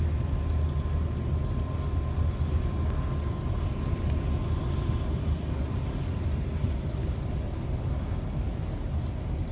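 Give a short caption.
Steady low rumble of a road vehicle travelling at expressway speed, engine and tyre noise heard from inside the cabin.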